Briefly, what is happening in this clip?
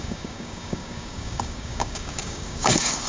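Cardboard box knocked and scraped as a cat moves and paws about inside it.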